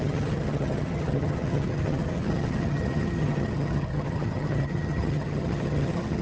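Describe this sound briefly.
Steady drone of a light aircraft's engine heard from inside the cabin in flight: a dense low rumble with several steady whining tones above it, unchanging throughout.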